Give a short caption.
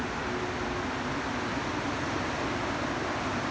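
Rubber-tyred MR-73 metro train pulling out of the station.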